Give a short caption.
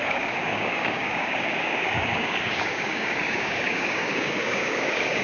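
Shallow river rushing over rocks in small rapids: a steady, even wash of flowing water.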